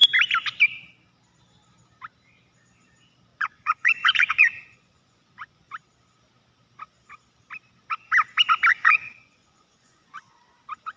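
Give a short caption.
Olive-winged bulbul singing.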